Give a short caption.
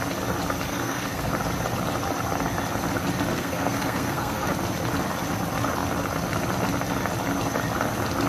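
Paksiw na galunggong, round scad with chilies and onion, boiling in its vinegar broth in a pan: a steady bubbling that does not change.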